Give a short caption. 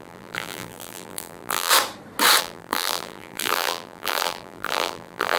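A pair of wire-toothed hand carders brushing cotton fibres, each pass of the top card making a short scratchy brushing stroke.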